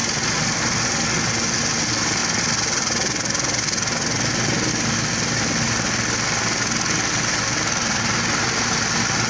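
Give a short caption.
Turbine helicopter running on the ground with its rotor turning before lift-off: a steady rotor and engine noise under a high, steady turbine whine.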